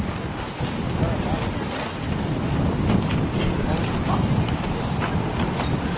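Gusty wind buffeting the microphone in low, irregular rumbles, with a faint murmur of voices and a few light clicks.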